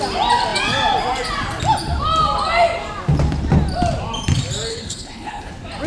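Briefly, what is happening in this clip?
A basketball dribbled on a hardwood gym court amid the squeaks of sneakers and players' voices, echoing in the hall.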